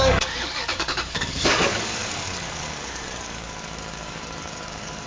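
The end of a loud pitched tone fades out in the first half second. Then the faint hum of an RC toy wheel loader's electric motors is heard as it tips its bucket of soil, with a short burst of noise about 1.5 s in.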